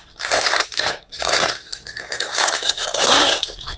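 Clear plastic saree packet crinkling in a string of short rustles as a folded saree is pulled out of it and shaken open.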